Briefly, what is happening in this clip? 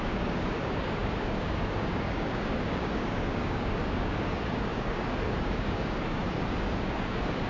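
Niagara Falls' plunging water making a steady, unbroken rush of noise.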